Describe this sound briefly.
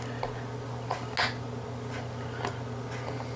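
Scattered small clicks and scrapes of a thin pick prying at the seam of a plastic panel on an Android TV box case.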